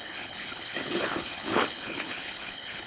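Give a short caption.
Insects chirring steadily in a high, evenly pulsing drone.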